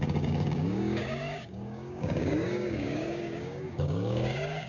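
Twin-turbo Camaro's engine revving in repeated surges as the car spins off the line, its pitch climbing, dropping and climbing again three times before the sound cuts off near the end.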